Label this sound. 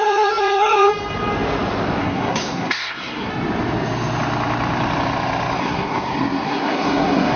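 fire truck horn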